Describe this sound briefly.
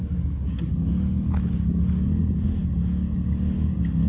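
Off-road vehicle's engine running at low, steady revs on a rocky trail.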